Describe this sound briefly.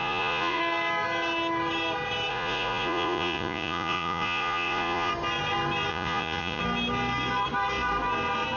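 Many car horns honking at once in celebration, long overlapping blasts of different pitches that run on without a break, over passing traffic.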